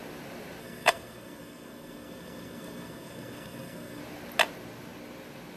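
Steady low hum of radio equipment, broken by two sharp clicks, one about half a second in and another about three and a half seconds later.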